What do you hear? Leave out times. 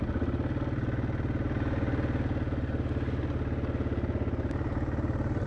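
ATV (quad) engine running steadily with an even pulsing note while the machine drives over rough pasture.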